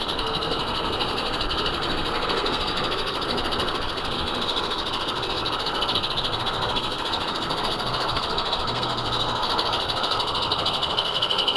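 Live-steam garden-scale model locomotive running under steam, with rapid fast chuffing and steam hiss from its chimney.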